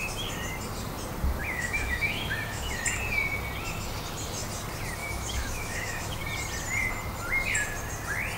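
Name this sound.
songbird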